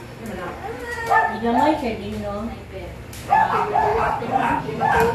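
A dog barking in short runs over people's indistinct chatter: a couple of barks about a second in, then a quick run of about six.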